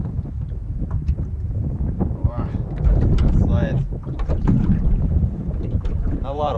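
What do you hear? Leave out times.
Steady wind buffeting the camera microphone aboard a small open fishing boat, a continuous low rumble.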